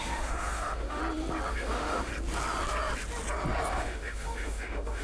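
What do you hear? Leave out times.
Mixed farmyard poultry flock calling while feeding: chickens clucking.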